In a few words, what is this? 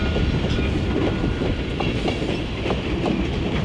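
steam whistle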